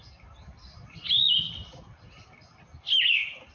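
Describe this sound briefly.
Yellow-throated vireo singing.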